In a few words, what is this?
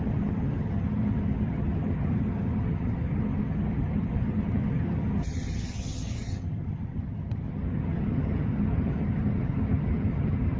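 spray gun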